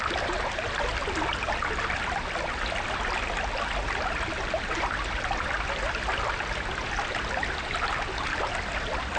Utena, Lithuania, a river, binaural